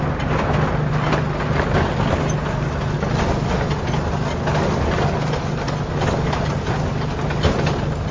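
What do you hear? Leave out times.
Ride-on miniature train running along its track: a steady low engine hum under a rattling ride noise, with irregular sharp clicks and knocks of the wheels on the rails.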